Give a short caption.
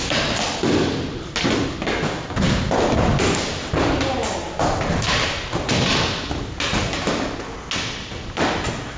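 Sword sparring on foam mats: irregular thuds and taps from footwork and blade strikes.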